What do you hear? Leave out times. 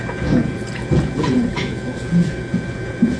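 Electric pottery wheel running with a steady whine while wet clay is pressed and centered by hand on the spinning wheel head, with soft wet rubbing.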